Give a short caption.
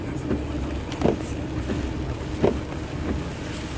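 Car driving slowly, heard from inside the cabin: a steady low rumble of engine and tyres.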